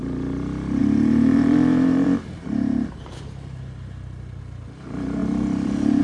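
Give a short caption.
Bajaj Pulsar NS motorcycle's single-cylinder engine under way, pulling up in pitch and loudness in several bursts, each cut off sharply as the throttle shuts, with a lower steady rumble and road noise between them.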